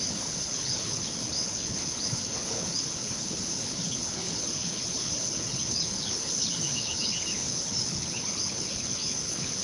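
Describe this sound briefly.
Tropical forest ambience.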